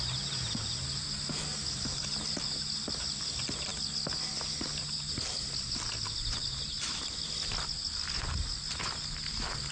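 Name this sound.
footsteps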